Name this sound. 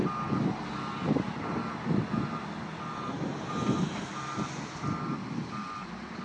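backup alarm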